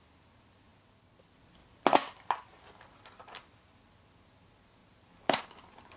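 Plastic gashapon capsules snapping open, two sharp pops a little over three seconds apart, each followed by a few lighter plastic clicks.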